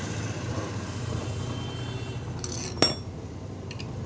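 Metal parts of a motorcycle's magneto flywheel and one-way starter clutch clinking as they are handled: one sharp, ringing metallic clink about three seconds in, a fainter tap just before it and a few light ticks near the end, over a steady hiss.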